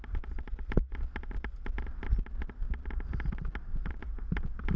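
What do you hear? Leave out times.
Mountain bike ridden fast over rough dirt singletrack, heard through a handlebar-mounted camera: continuous wind rumble on the microphone with dense, irregular rattling and knocking from the bike and mount over bumps.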